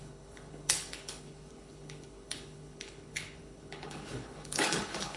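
Scattered clicks and snaps of plastic chain fidget toys, segmented links being twisted and clicked into new positions by hand. The clicks come a few at a time, with a busier rattle of clicks near the end.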